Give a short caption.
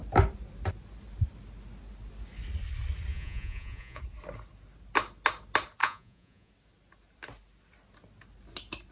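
Small plastic toys being handled and set down, with scattered sharp clicks and taps.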